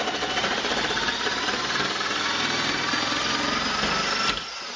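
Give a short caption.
Corded DeWalt reciprocating saw cutting a freezer-organizer rail to length.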